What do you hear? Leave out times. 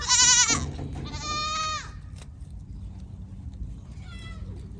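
Pygmy goats bleating repeatedly, a series of wavering calls.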